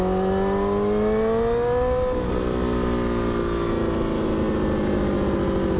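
Sportbike engine pulling under acceleration, its pitch climbing for about two and a half seconds, then dropping at an upshift and running steadier in the higher gear. A steady rush of wind noise lies underneath.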